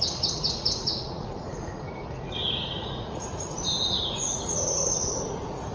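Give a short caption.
Several birds chirping and calling, with some fast trills, over a faint steady hiss.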